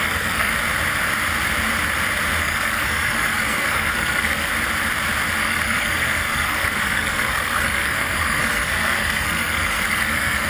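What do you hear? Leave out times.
Light propeller aircraft's engine and propeller running steadily in flight, with a constant rush of airflow over an outside-mounted camera.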